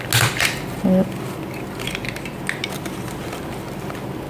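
Small handheld stapler driving a staple through folded layers of fabric: two sharp clicks in quick succession near the start.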